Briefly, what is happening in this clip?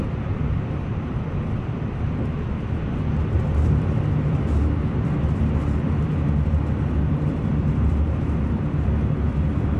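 Steady rumble of a moving train heard from inside the passenger car.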